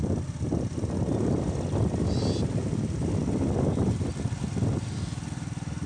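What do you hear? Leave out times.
Motorcycle engine running steadily while riding.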